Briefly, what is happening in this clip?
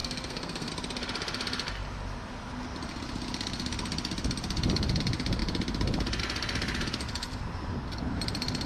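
Steady outdoor street noise of road traffic beside a wide road.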